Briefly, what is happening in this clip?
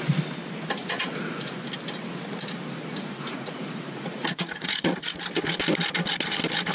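Metal-on-metal handling as bolts and a steel step bracket are fitted under a compact tractor's platform: scattered clicks, taps and scrapes.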